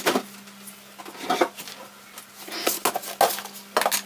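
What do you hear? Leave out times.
Food-prep handling sounds: scattered knocks and clinks of a stainless steel bowl and plastic cutting board being moved on the table, and rustling and tearing as cabbage leaves are handled and pulled.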